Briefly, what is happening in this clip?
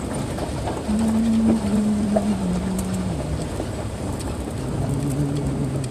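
Vehicle rolling down a dirt and gravel road, heard from inside the cab as a steady rumble of tyres on loose gravel.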